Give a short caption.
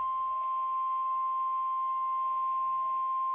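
Midland weather alert radio's speaker sounding the NOAA Weather Radio warning alarm tone: one long, steady, unwavering high beep. It signals that a warning (here a tornado warning) is about to be read.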